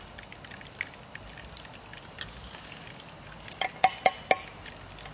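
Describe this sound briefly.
Water trickling and dripping over a steady low hiss, with scattered small ticks.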